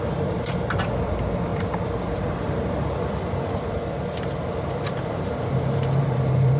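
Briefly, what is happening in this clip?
Small metallic clicks and taps of Allen screws and an Allen key being handled while a scooter's brake caliper is bolted back on, over a steady background hum. Two short low hums.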